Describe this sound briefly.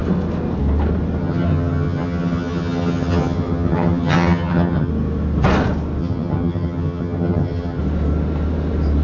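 Volvo EC220DL excavator's diesel engine running steadily under load, with its hydraulics working as the stick rake drags and rakes stump debris, rattling and clanking. Two sharp knocks stand out late on.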